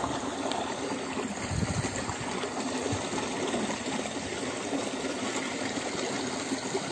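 Steady trickle of running water, an even bubbling hiss with no distinct events.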